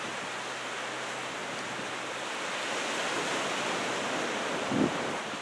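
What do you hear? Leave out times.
Waves breaking on the shore, a steady rush of surf, mixed with wind buffeting the microphone.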